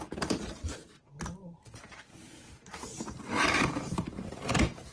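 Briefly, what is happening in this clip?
Cardboard packaging being opened by hand: flaps pulled open and folded back, with scraping, rustling and knocks of cardboard.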